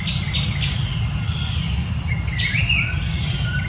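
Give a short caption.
Many birds chirping and calling in short, quick notes over a faint steady high insect tone and a steady low rumble.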